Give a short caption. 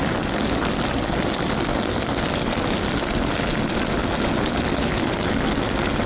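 A pan of pork igado sizzling and bubbling as it simmers: a steady frying hiss with scattered small crackles and pops.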